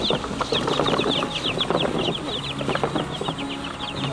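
Chickens: a constant stream of short, high, falling peeps, typical of young chicks, over lower clucking.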